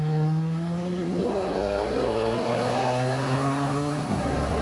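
Car engine accelerating, its pitch rising over about two seconds and then holding steady, heard from inside the car's cabin.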